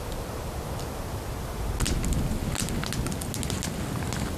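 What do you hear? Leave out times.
Campfire of pine sticks crackling.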